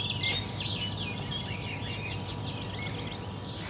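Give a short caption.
Several birds chirping and singing, with many short calls overlapping, over a faint steady hum.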